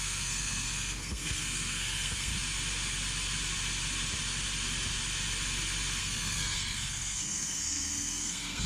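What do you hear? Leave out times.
Air forced into an aerobic septic tank's aeration line to blow out the clogged pipe: a steady motor hum under a loud rush of air.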